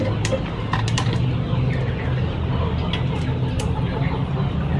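Kitchen scissors snipping through blue crab shell and legs over a bowl of water: a few sharp clicks in quick succession about a second in, and more around three to four seconds in.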